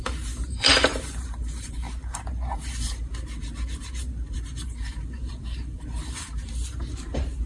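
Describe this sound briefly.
A wooden edge burnisher rubbed back and forth along the damp, gum-tragacanth-coated edge of a leather sheath: soft, faint scratchy rubbing as the friction glazes the edge.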